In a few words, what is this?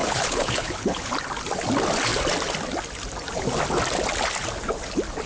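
kayak paddle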